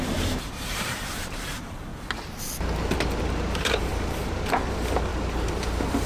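Wooden disposable chopsticks clicking as they are handled and set upright into a holder: a few light, sharp clicks, the clearest about three and a half and four and a half seconds in, over a low steady hum.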